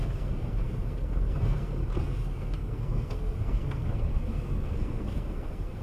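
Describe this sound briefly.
Steady low rumble of a car driving slowly over rough, broken pavement, heard inside the cabin: engine and tyre noise.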